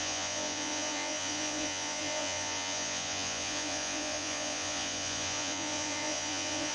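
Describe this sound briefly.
CNC router's high-speed spindle running steadily as its bit carves a relief into a wooden panel. It makes a constant mechanical hum with several held tones over an even cutting hiss.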